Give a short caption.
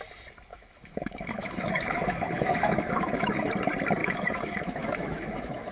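Scuba regulator breathing heard underwater.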